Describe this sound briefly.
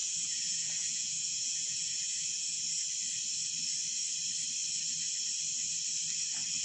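Steady chorus of crickets and other night insects, a continuous high-pitched trilling on several pitches.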